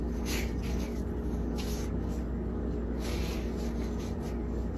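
Fabric bow tie and its strap rustling and rubbing in the hands as they are handled: a few short brushing rustles over a steady low room hum.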